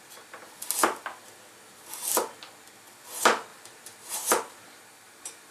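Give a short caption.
Chef's knife slicing carrot on a plastic cutting board.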